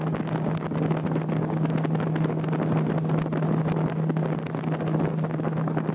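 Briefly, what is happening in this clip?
Outboard motor running at a steady cruising pace, a constant low hum with no change in pitch, over the rush of water along the aluminium hull and wind buffeting the microphone.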